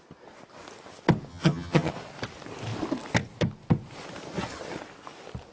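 Irregular sharp knocks and clatter with rustling, about half a dozen, bunched in the middle: handling noise as the hand-held camera is moved about in the car's cabin.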